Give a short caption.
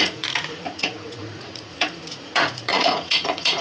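Hand-held spark gas lighter clicked over and over at a gas stove burner to light it.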